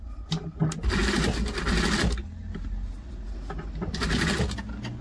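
SunStar industrial single-needle sewing machine running in bursts, stopping and starting with short pauses between, as it topstitches a folded knit seam.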